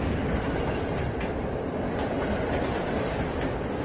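Train rolling along rails: a steady rumble with faint clicks of the wheels.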